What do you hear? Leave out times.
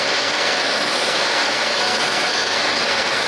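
HB30K superfinishing tool running against a turning screw-pump rotor on a lathe.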